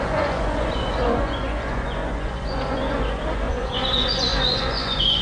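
Insects buzzing in a steady drone, with a cluster of high chirps about four seconds in.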